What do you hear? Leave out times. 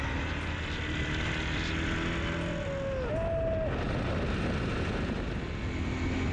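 Motorcycle on the move: wind rushing over the microphone with the engine running underneath, steady throughout.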